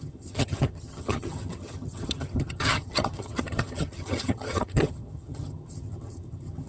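Cardboard laptop box being handled and unboxed: the inner box sliding out of its sleeve and the lid opening, with papery scraping and rustling, a few soft knocks, and a fabric pouch rustling as the laptop is lifted out.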